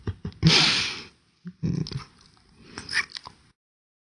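A man's voice making short non-word sounds, with one long breathy huff about a second in, then falling quiet near the end.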